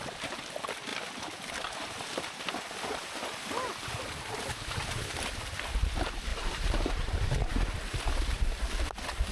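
Wind buffeting the microphone: a steady rushing noise that turns into heavy low rumbling about six seconds in and eases just before the end.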